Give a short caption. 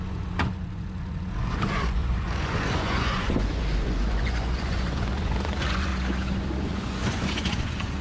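Ski-Doo Skandic snowmobile engine idling steadily.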